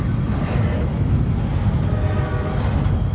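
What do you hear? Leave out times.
A freight train rolling past with a steady, loud rumble and intermittent wheel clicks.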